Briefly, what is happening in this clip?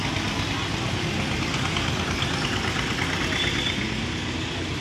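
Diesel engines running steadily: the Mahindra Yuvo 575 DI tractor idling and the hydra mobile crane's engine working as it hoists a steel pipe.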